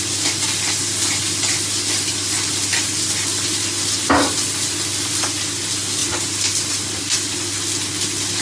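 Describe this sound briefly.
Beef steak searing in a very hot frying pan in its own rendered fat, a steady sizzle.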